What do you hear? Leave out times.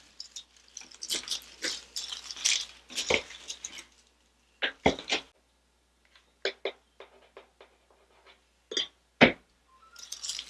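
Faux greenery stems rustling and crackling as they are worked into a grapevine wreath by hand, in several spells, with scattered sharp clicks.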